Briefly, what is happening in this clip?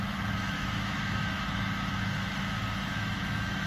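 Diesel engines of farm tractors, among them an International Harvester, running steadily under load while they pull round balers through windrows. The steady low hum grows louder as one tractor draws near.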